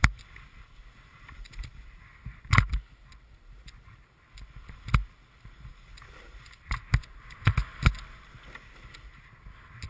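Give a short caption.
Snowboard sliding through soft snow: a steady hiss of the board on the snow, broken by many sharp knocks and thumps as it rides over bumps.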